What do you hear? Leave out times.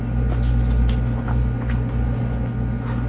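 Pages of a softcover guidebook being turned by hand.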